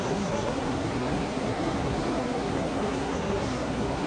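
Steady wind noise buffeting the microphone outdoors, with leaves rustling. Faint high bird chirps come twice, about a third of a second in and again around three seconds in.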